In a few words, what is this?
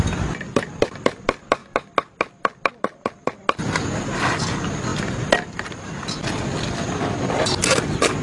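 knife chopping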